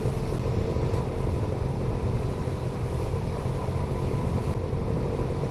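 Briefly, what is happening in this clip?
Road traffic noise, dominated by a motor vehicle engine running steadily close by as a low hum of unchanging pitch.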